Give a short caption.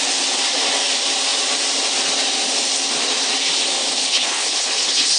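Steady din of a row of CNC machining centres running: a hum with a few steady tones under a constant hiss.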